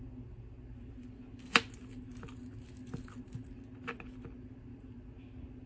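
A knife cutting through soft steamed kabocha squash on a cutting board: a few light clicks and knocks of the blade against the board, the sharpest about two seconds in, over a steady low hum.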